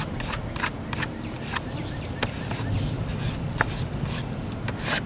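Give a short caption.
Light rain tapering off after a thunderstorm.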